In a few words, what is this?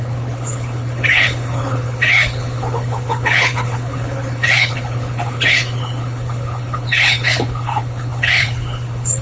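chicken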